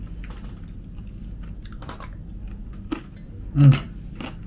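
Close-up crunchy chewing and biting of crispy fried food: kremesan, flaky fried batter crumbs, crackling in the mouth in short irregular crunches. A brief voiced "mm" sounds about three and a half seconds in.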